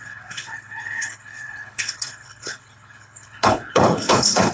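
Chickens calling, with a louder run of calls near the end over a faint steady hum.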